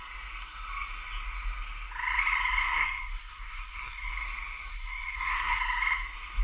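A chorus of frogs calling steadily, with two louder calls of under a second each, about two seconds in and again about five and a half seconds in.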